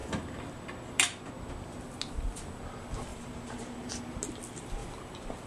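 Scattered faint clicks and small knocks of handling, with one sharper knock about half a second in, over a quiet room and a faint steady hum in the middle.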